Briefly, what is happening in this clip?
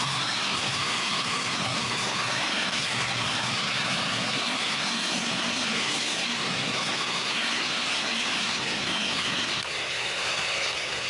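Model trains running on a layout: wheels rolling and clicking over the track, with a small electric motor whine.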